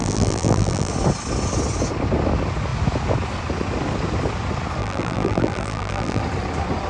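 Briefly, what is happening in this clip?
Street traffic with the low rumble of a heavy vehicle's engine.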